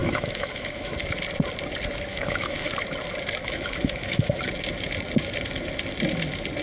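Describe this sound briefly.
Muffled underwater water noise heard through an action camera's waterproof housing.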